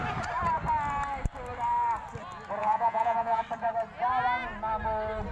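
Several people shouting and calling out over one another, in high, strained voices that are loudest in the second half. A single sharp knock comes about a second in.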